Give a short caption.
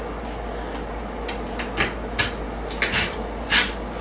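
Stainless steel lever-press French fry cutter clacking as its handle is worked and a potato is pushed down through the two-blade grid: a string of sharp metal clacks and knocks.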